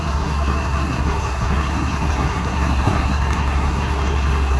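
Flatbed tow truck's engine idling steadily with a low, even drone.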